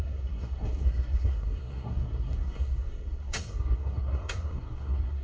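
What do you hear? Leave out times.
Steady low rumble of an ICR passenger coach running on the rails, heard from inside the coach.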